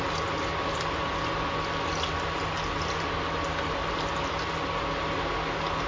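Dye liquid being poured from a plastic pitcher onto wet skeins of yarn in a steel pan, over a steady machine hum with a constant tone.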